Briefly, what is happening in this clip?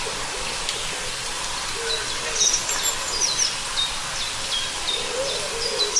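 Wild birds singing: several different birds chirping and trilling over a steady background hiss.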